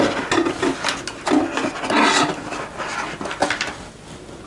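Cardboard packaging being handled as the light is lifted out of its box: a run of short scrapes, rubs and light taps of card against card, some with a brief squeak, thinning out after about four seconds.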